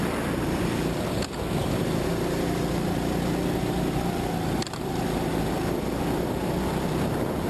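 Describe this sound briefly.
A racing go-kart's motor running hard, its pitch rising and falling as the kart speeds up on the straights and eases off for the corners, with wind buffeting the onboard microphone.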